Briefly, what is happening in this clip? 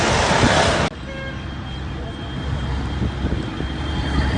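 An army jeep's engine running as it drives through a shallow stream.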